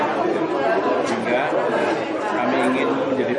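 A man speaking, with the chatter of other people around him.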